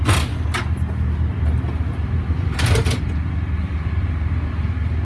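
A steady low mechanical hum, with a couple of short knocks in the first second and a brief rustle about three seconds in.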